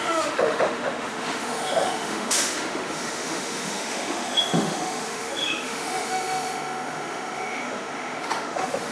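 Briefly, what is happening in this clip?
Crinkling plastic tarp and strap webbing being pulled and cinched, with scattered sharp clicks and knocks.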